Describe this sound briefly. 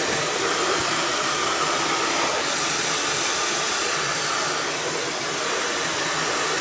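Handheld hair dryer running steadily, blowing air into a freezer compartment to melt the built-up ice.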